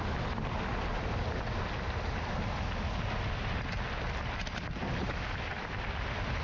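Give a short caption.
Wind rushing over the on-board camera microphone of a moving mountain bike, with tyres rolling on a gravel track. A few short clicks and rattles from the bike come through.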